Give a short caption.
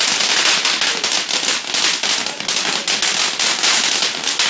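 Ground fountain firework spraying sparks, with a dense, continuous crackle of small pops over a hiss.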